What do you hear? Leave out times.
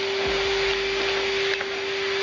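Numatic Henry vacuum cleaner running steadily: a constant motor whine over the rush of air drawn through its hose.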